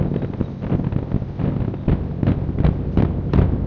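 Distant aerial firework shells bursting in a quick series of booms, coming thicker and louder from about halfway through.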